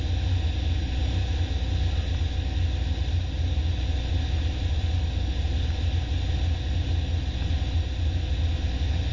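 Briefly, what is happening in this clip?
Piper Warrior's four-cylinder Lycoming engine and propeller droning steadily in flight, heard from inside the cockpit.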